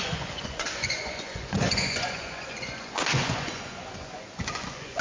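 Badminton rally: several sharp racket-on-shuttlecock hits, the loudest about one and a half and two and a half seconds in, with shoes squeaking briefly on the court mat between them.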